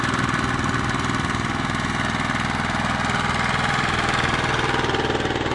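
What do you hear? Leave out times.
Two-wheel walking tractor's single-cylinder diesel engine running close by with a steady, rapid beat as it pulls a loaded trailer.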